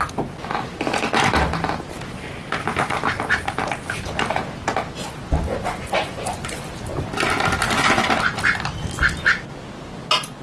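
White domestic ducks quacking, many short calls in quick runs.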